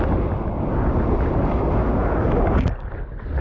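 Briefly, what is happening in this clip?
Surf and whitewater rushing, with wind buffeting a GoPro action camera's microphone while surfing.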